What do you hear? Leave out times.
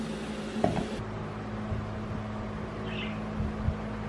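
Steady household hum and hiss of a running fan-like machine.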